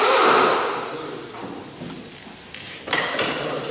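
Handling noise as a fan and its viscous fan clutch are carried out of the engine bay, fading after the first second, then two short knocks about three seconds in.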